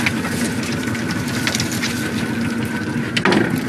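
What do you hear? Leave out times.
Boat motor running steadily at idle. Over it come rustling and clattering as things are handled in the boat.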